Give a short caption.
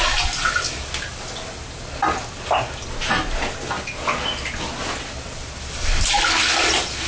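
Water splashing and trickling in bursts as the leftover water is emptied out of a shut-off toilet.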